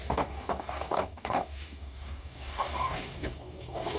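Hen's eggs being set one at a time into a plastic egg carton: a run of light clicks and taps, the sharpest about one and a half seconds in.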